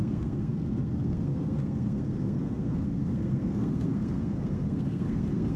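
Steady low cabin rumble inside an Airbus A330-200 as it taxis on the ground: engine hum and the airframe rolling, heard from a seat over the wing.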